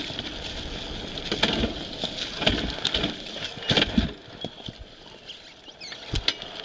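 Dirt bike ridden along a forest singletrack: its engine running at low revs under a rattle of chassis clatter and repeated sharp knocks as the bike rolls over sticks and ruts. It goes quieter for a couple of seconds past the middle, then there are more knocks.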